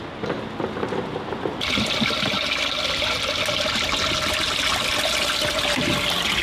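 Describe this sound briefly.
Water pouring, trickling and splashing as live fish and seawater are tipped from a plastic bucket into a glass fish tank, with a few sharper splashes along the way.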